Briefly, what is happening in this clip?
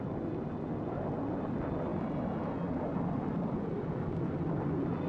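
Steady jet engine noise and rushing air from a B-52 bomber in flight.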